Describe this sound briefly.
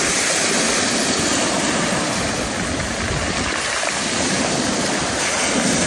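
Black Sea surf breaking and washing over a pebble beach.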